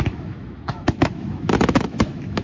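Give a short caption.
Aerial fireworks display: shells bursting in a rapid, irregular series of sharp bangs and crackles over a continuous low rumble.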